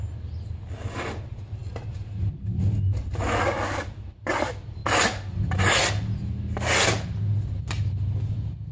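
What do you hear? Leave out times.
Irregular scraping and rubbing strokes on the wood of a freshly milled white oak log, most of them short.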